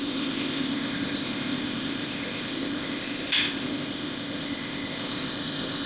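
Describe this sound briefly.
A steady low hum.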